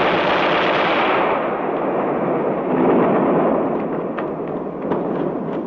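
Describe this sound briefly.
Shell explosions.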